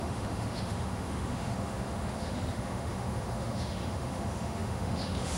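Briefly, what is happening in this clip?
Outdoor ambience: a steady low rumble, with faint, scattered short bird chirps high above it.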